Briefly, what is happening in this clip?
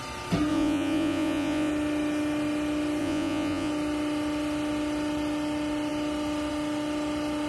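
Hydraulic power unit of a small vertical baler, its electric motor and pump running with a steady whine.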